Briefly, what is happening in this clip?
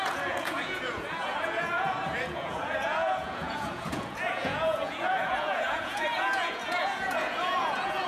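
Basketball bouncing on a gym floor amid the chatter and voices of a crowd in the stands.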